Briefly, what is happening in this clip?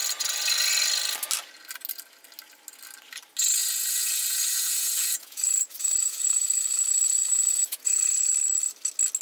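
Abrasive rubbing and scraping on a wooden hand-plane tote clamped in a vise: hand shaping and sanding strokes, with short pauses between bouts.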